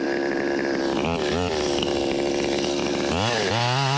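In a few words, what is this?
chainsaw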